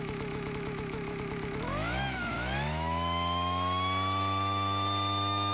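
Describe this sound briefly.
Backpack rice-seed spreader's 63 cc Kawasaki engine and blower fan running just after a pull start.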